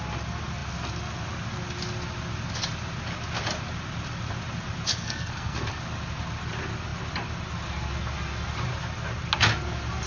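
Komatsu PC130 hydraulic excavator's diesel engine running steadily while it loads soil into a dump truck, with scattered knocks and rattles of dirt and rock. A sharp clank near the end as the bucket digs back into the ground.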